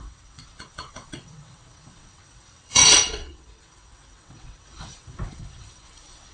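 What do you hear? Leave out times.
Wooden spatula stirring chopped vegetables and spices in a non-stick frying pan, with scrapes and knocks against the pan.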